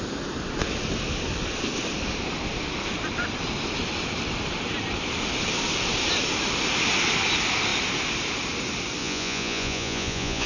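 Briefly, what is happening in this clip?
Ocean surf breaking and washing up a sandy beach in a steady wash, with wind buffeting the microphone.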